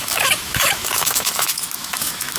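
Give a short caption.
Metal hand tools clinking and clicking on a workbench as the bolts and nuts holding the two aluminium wheel halves are loosened, in quick, irregular strokes.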